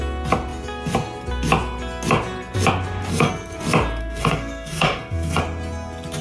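Kitchen knife slicing half an onion on a bamboo cutting board: about ten even cuts, roughly two a second, each ending in a knock of the blade on the wood.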